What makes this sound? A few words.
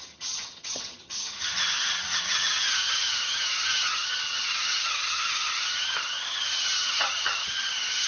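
electric scrubber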